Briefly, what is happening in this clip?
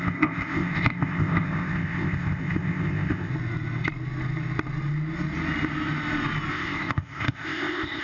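Engine of a tubular-frame off-road buggy running hard, its pitch rising and falling with the throttle, with frequent knocks and rattles from the chassis as it drives over rough ground.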